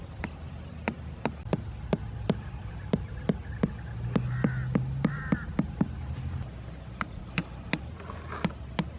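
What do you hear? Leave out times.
Hammer driving a wooden stake into the ground.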